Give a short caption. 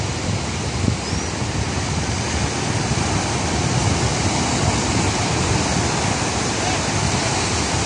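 Ocean surf: low waves breaking and washing up a sandy beach in a steady rushing wash.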